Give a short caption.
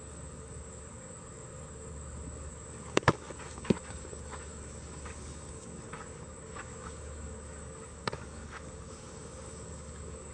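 Steady high-pitched drone of insects, with sharp smacks of a baseball into a catcher's mitt.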